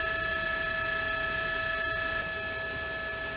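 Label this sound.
helicopter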